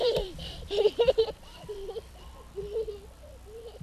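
A young child laughing and babbling in a string of short bursts, loudest in the first second or so.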